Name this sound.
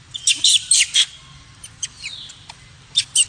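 monkey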